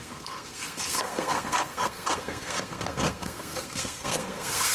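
A wooden divider strip being slid and fitted into a slotted wooden knife-holder drawer insert: irregular light wooden knocks and clicks with rubbing and scraping of wood on wood, the sharpest knock a little past four seconds in.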